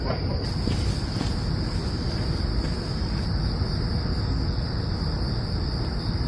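Insects chirring steadily at one high pitch, unbroken, with a low rumble underneath.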